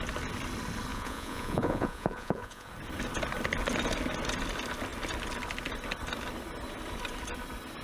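Wind rushing over the microphone and knobby tyres rolling on a dirt trail as a Scott Genius mountain bike rides downhill, with a couple of sharp knocks from the bike about one and a half to two seconds in. The rushing grows louder near the end.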